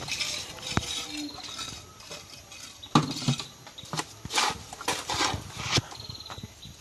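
Crushed stone being scooped from a heap with a hand scoop and dropped into plastic tubs: irregular clattering and scraping of stones, with the sharpest knock about three seconds in and a run of rattling a little later.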